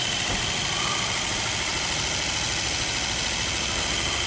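Small battery-powered motor running steadily inside a homemade cardboard shake table, shaking the platform: an even hum with a thin steady high whine.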